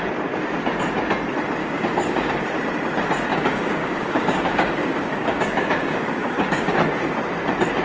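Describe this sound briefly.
Loaded grain hopper wagons rolling past, their wheels clacking over the rail joints in a steady stream of clicks and rumble.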